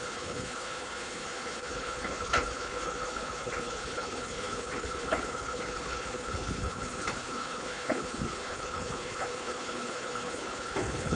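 A steady mechanical hum with two held tones, one low and one higher, like a fan or motor running. Scattered sharp clicks and a few soft low knocks sit over it, the knocks clustering near the end.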